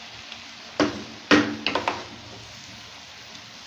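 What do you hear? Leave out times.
Wooden spatula stirring and tossing cooked basmati rice in a nonstick frying pan: a steady low sizzle of frying, broken by several sharp knocks and scrapes of the spatula against the pan at irregular intervals.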